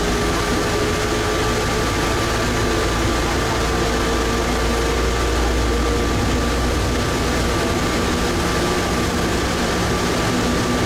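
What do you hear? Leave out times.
Atlanta airport Plane Train, a rubber-tyred automated people mover, running through its tunnel.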